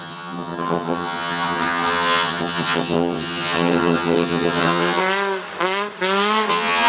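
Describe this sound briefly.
Opel Adam rally car at full throttle on a gravel stage.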